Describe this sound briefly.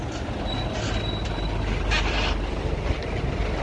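Hino truck's diesel engine running as the truck pulls past close by, its rumble growing louder.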